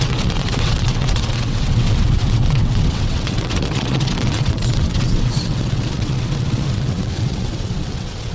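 Heavy rain pattering on a car's roof and windscreen, heard from inside the cabin, over the steady low rumble of the car driving along a flooded road.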